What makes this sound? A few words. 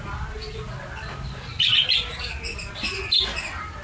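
bird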